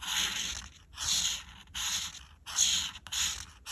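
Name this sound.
marker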